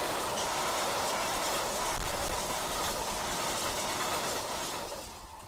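Empty stanchion flat wagons at the tail of a freight train rolling past, wheels clattering on the rails. The noise dies away near the end as the last wagon clears.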